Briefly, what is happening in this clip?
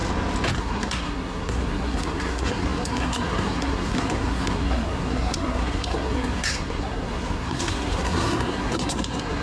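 Scrap being rummaged and pulled from a pickup bed: scattered metal knocks, clanks and rattles of wire and parts as a refrigeration compressor is lifted out, over a steady engine-like hum.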